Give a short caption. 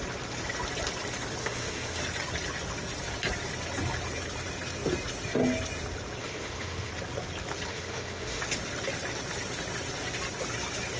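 Chicken curry simmering in a frying pan: a steady hiss with irregular bubbles popping, and a few louder knocks.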